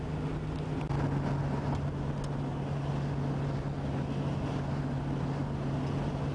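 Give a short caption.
Steady engine and road noise inside a vehicle's cabin at highway speed.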